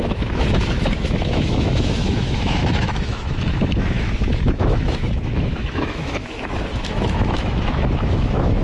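Wind buffeting the microphone as a mountain bike rides fast over a dirt and gravel trail. Under it run a steady rumble of tyres on the ground and frequent clicks and knocks of the bike rattling over bumps.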